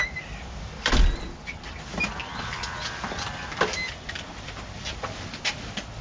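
A house's front door is shut with a heavy thump about a second in, followed by a short whirring rattle and scattered clicks of locking up and wheeled suitcases being moved.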